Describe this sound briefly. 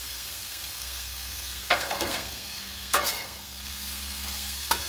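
Udon noodles, vegetables and chicken sizzling steadily in peanut oil on a Blackstone flat-top griddle.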